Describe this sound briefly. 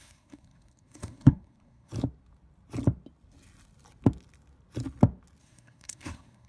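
Hands pressing and squeezing thick slime in a metal bowl.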